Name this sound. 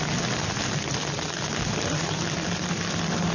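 rain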